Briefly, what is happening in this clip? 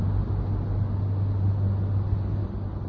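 Cat calling during a standoff between two cats.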